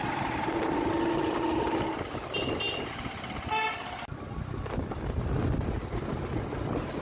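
Street traffic heard from a moving motorcycle: engine and road noise with vehicle horns tooting, two quick high beeps about two and a half seconds in and a fuller honk just before four seconds. After that the sound changes abruptly to a lower rumble with a couple of thumps.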